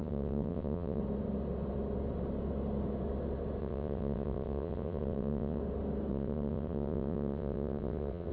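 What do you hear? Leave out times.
Motorcycle engine running at road speed, heard from on board over a steady rush of wind.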